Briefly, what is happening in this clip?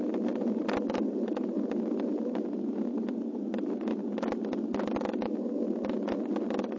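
Wind rush and road vibration picked up by a camera riding on a moving bicycle: a steady, loud rumble with frequent small clicks and rattles from bumps in the road.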